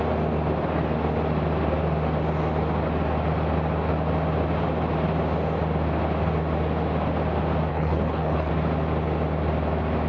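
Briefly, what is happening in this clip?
Cessna 172's piston engine and propeller running steadily at cruise in level flight, heard inside the cabin as a constant low drone with a hiss of airflow over it.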